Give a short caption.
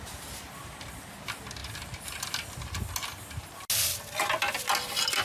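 Light metal clinks and knocks as an alternator is handled and set against its mounting bracket on an engine block.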